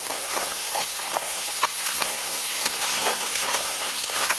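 Garden hose spray nozzle hissing steadily into a plastic kiddie pool, with irregular splashing as a chocolate Labrador bites and paws at the spray.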